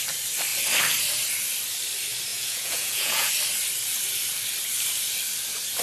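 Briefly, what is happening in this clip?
Tap water running steadily into a bathroom sink, with a few louder splashes as clothes are washed by hand in it.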